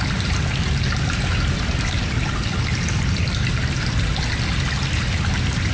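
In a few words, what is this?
water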